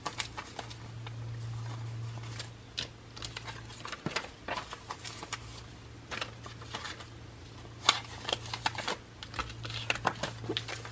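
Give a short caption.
Paper banknotes rustling and crinkling in irregular short bursts as a stack of bills is handled by hand: taken out of a cash binder's pouch, spread out and gathered up. A steady low hum runs underneath.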